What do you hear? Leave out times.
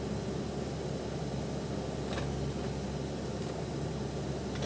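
Case 580 Super M backhoe loader's four-cylinder diesel engine running steadily under load as the backhoe digs.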